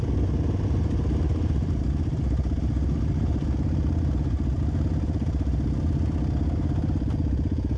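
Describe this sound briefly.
Dirt bike engines running at low revs in a group of trail motorcycles, the camera rider's own bike loudest.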